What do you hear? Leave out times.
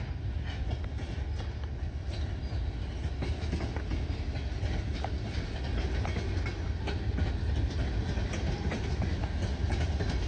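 Freight train cars, covered hoppers and boxcars, rolling past close by: steel wheels clicking over the rail joints over a steady low rumble.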